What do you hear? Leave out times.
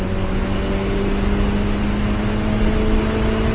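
Turbocharged Tofaş Doğan engine pulling hard through the gears. Revs climb steadily and fall at each gear change, several times. A thin high whistle rises with the revs on each pull.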